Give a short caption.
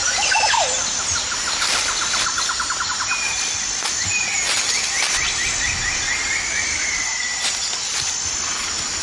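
Tropical forest ambience: birds chirping and whistling over a steady, evenly pulsing high insect buzz.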